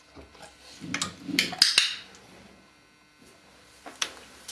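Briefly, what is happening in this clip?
Small wall-mounted plastic drawer rattling and clacking as a German Shepherd tugs the strap tied to it to pull it open.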